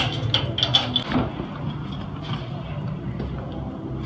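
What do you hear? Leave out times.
Metal clicks and clanks of a key working a lock and an iron security gate being opened.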